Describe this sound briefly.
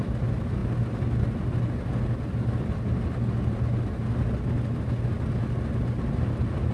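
Miller packaged air conditioner running, heard through a duct register: a steady rush of moving air over a constant low hum from the unit's motors.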